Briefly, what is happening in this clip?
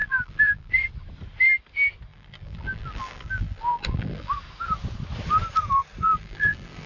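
A person whistling a tune.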